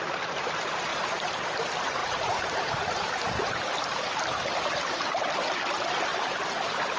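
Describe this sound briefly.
Shallow creek water running and trickling over rocks in a steady rush.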